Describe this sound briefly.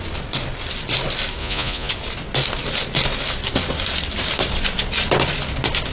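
Metal spoon scraping and stirring white powder in a plastic tub: faint, irregular scrapes and light clicks.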